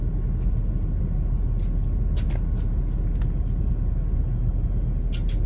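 Steady low rumble, with a couple of sharp clicks about two seconds in and a quick cluster of clicks near the end.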